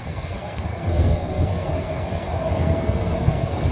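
Keisei Main Line train running across the steel truss railway bridge: a low, steady rumble with a whine that grows stronger from about a second in.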